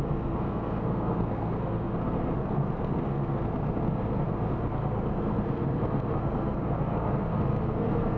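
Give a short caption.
Cessna Corvalis 400's engine and propeller running steadily at taxi power, heard from inside the cabin.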